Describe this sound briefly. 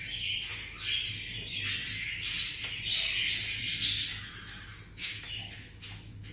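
Small birds chirping and calling busily in quick, overlapping short calls, with a low steady hum underneath.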